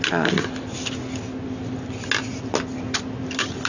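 A few separate sharp plastic clicks and taps as the cap is pulled off a can of Zippo butane fuel and the can and a handheld butane torch are turned over in the hands, ready for refilling.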